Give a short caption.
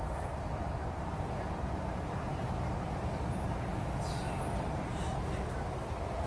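Inside a Hyundai Rotem R-Train electric multiple unit running at speed: steady low rumble of the wheels on the rails and the running gear.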